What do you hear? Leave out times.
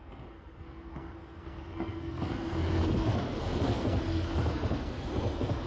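JR HC85 hybrid diesel limited express train running through a station at speed without stopping. The rumble builds as it approaches.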